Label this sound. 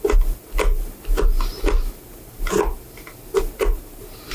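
shoe stitching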